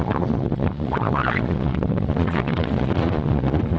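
Strong wind buffeting a phone's microphone: a loud, steady low rumble.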